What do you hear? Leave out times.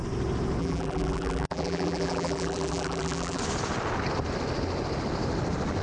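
Helicopter engine and rotor running steadily, broken by a handful of rifle shots.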